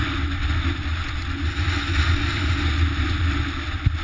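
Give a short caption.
Wind noise on a bike-mounted action camera's microphone as a mountain bike rolls down a rough, stony trail, with a steady low rumble and the crunch and rattle of tyres and frame over loose rock.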